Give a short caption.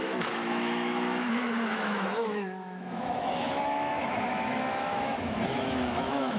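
Rally car engines at full throttle as the cars pass one after another on a wet tarmac stage. The engine note climbs in repeated steps, each rise cut off by a quick upshift, with a few brief falls in pitch as a driver lifts off for a corner. Three short breaks mark the cuts from one car to the next.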